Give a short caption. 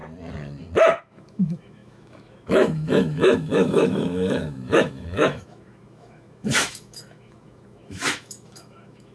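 Samoyed barking and grumbling.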